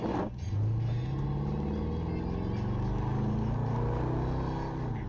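Car engine accelerating from a stop, heard from inside the cabin, its pitch climbing slowly for several seconds and easing off near the end. A brief rushing noise comes just before the engine picks up.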